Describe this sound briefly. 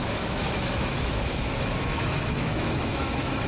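Steady low roar of large gas burners under cooking pots.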